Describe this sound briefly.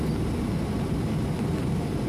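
Steady cabin noise inside a Boeing 737-300 on descent: a deep engine and airflow rumble with a faint steady whine above it.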